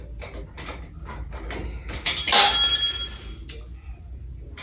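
Light metallic clicks of a hand tool tightening the scooter's handlebar clamp bolts, then one loud metallic clang about two and a half seconds in that rings for about a second: metal tool striking metal.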